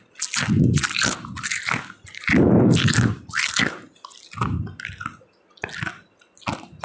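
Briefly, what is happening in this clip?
A person biting and chewing ice close to the microphone: a run of separate crunches.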